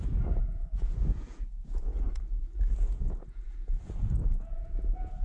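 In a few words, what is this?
dog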